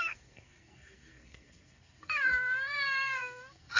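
Four-month-old baby vocalizing: a brief high squeak at the start, then about two seconds in one long drawn-out note, held fairly steady and falling slightly at the end.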